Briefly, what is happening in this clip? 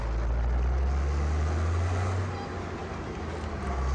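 Off-road vehicle engine running and revving, its pitch and loudness swelling and easing.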